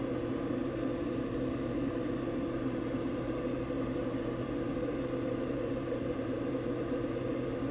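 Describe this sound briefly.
A couple of clicks.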